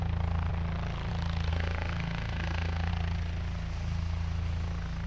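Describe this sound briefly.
Helicopter in flight.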